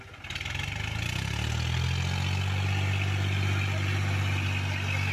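New Holland 3630 tractor's three-cylinder diesel engine revving up about half a second in, climbing in pitch and then holding steady at high revs under load as the tractor drives itself out of deep mud.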